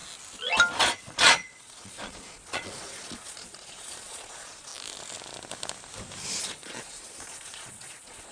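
Tent zipper being pulled, two quick rasping zips about half a second in, followed by softer rustling and handling of the tent fabric.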